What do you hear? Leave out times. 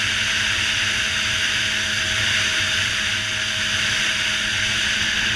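Suzuki GSX-R600's inline-four engine running at a steady highway cruise.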